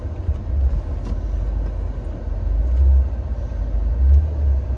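Car cabin rumble while driving: engine and road noise heard from inside the moving car, a steady low rumble that swells twice in the second half.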